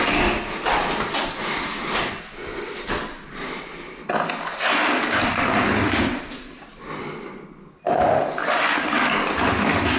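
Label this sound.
skimming blade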